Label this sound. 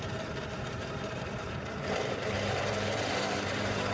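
drill press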